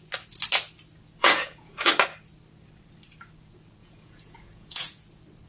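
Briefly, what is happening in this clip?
Kitchen scissors snipping through the shell of a cooked snow crab leg.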